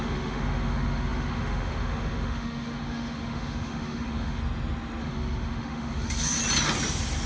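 Diesel-electric freight locomotive of the class 6400 running with a steady engine hum while its train of loaded ballast hopper wagons rolls past with a low rumble. About six seconds in, a short loud hiss rises over it and fades again.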